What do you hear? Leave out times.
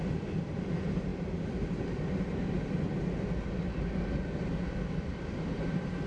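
Freight train cars rolling past at close range: a steady, loud rumble and clatter of steel wheels on rail.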